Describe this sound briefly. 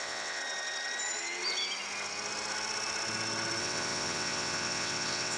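Lexus RX450h rear electric drive motor spinning, a whine made of many tones together.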